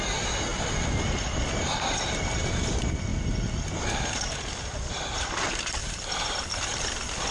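Foes Hydro 2 e-bike ridden fast down a dirt trail: tyres rumbling and the bike rattling over bumps, with wind buffeting the on-board microphone. A couple of sharper knocks come about three and six seconds in.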